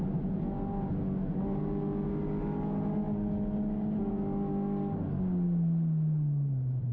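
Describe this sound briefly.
Touring 4 race car's engine running at high, fairly steady revs.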